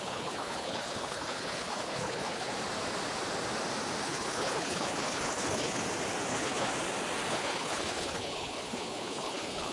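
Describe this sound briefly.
Small ocean waves breaking close by and foaming up a sandy shore.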